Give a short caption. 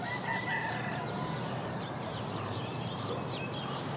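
Forest ambience: many birds chirping and calling, some calls held briefly, over a steady background hiss.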